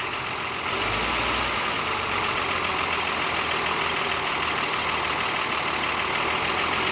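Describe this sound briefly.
Hino FM260TI truck's diesel engine, with a mechanical inline injection pump, running at idle.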